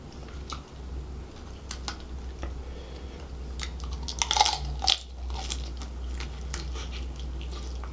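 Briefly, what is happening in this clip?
Close-miked chewing and biting of seafood in spicy gravy, wet mouth sounds with scattered crunches and clicks.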